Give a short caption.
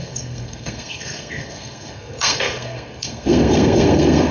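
Metal spoon clinking against a ceramic bowl a few times.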